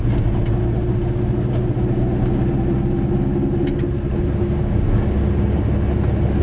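Goggomobil's air-cooled two-stroke twin-cylinder engine running at a steady speed while the car cruises, heard from inside the cabin.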